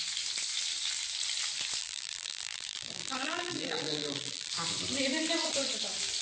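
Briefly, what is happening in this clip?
Food sizzling in hot oil in a frying pan, a steady hiss throughout.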